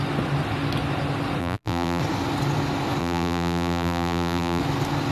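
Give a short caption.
Steady hum and hiss of an induction cooktop's cooling fan running under the pan, with a constant low drone.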